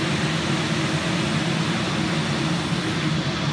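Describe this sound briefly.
Beechcraft King Air's twin PT6A turboprop engines running at taxi power as the aircraft rolls toward the listener, a steady rush of engine and propeller noise.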